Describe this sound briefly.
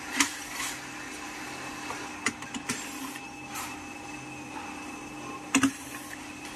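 Irregular clicks and light knocks of small parts and screws being handled on a garment steamer's plastic base while its heating tube is fitted, about fifteen in all, over a steady hum.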